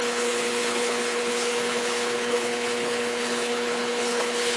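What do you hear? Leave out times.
A steady machine hum made of several fixed tones.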